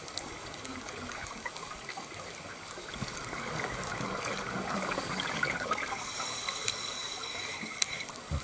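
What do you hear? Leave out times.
Scuba diver breathing through a regulator underwater.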